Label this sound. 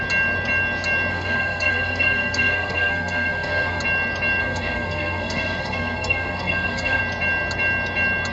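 crossing bell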